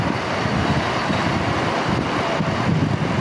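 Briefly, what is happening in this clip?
El 18 electric locomotive moving slowly over station pointwork, giving a steady mechanical running noise, with wind gusting on the microphone.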